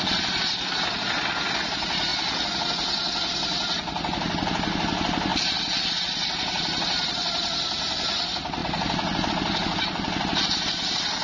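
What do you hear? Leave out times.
Homemade table circular saw ripping old mahogany lengthwise, the blade running continuously under load.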